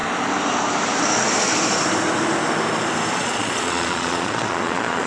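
Steady rushing noise of a passing vehicle, swelling a little a second or two in and then easing off.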